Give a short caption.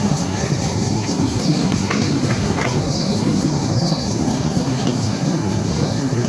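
Outdoor ambience: insects chirring in a steady rapid pulse.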